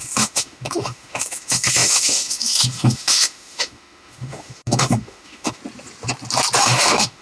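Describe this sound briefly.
A sealed box of baseball cards being opened and its foil-wrapped packs pulled out and stacked: several bursts of tearing and crinkling wrapping, among sharp taps and clicks of cardboard and packs being set down.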